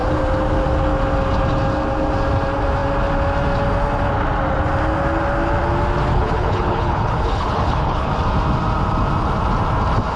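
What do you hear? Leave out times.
Electric scooter motor whining as it rides.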